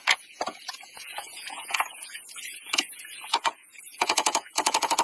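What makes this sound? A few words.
hammer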